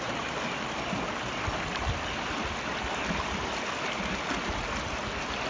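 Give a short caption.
A shallow, rocky mountain stream rushing over stones, with a steady, even sound of running water.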